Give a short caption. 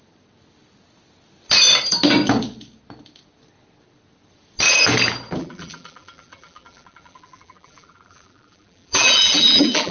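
White ceramic cups breaking under hammer blows on a marble slab.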